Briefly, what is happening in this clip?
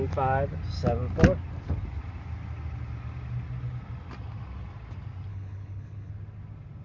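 Low, steady hum of the Highlander's 3.5-litre V6 idling, heard from inside the cabin.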